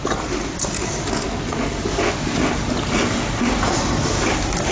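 Thin clear plastic biscuit tray crinkling and rustling in irregular light crackles and clicks as chocolate biscuits are lifted out of it.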